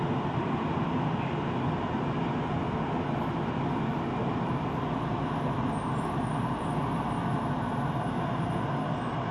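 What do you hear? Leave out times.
Steady cabin noise inside a Tokyo Metro Ginza Line subway car: an even, unbroken rush with a faint low hum and no distinct clacks or knocks.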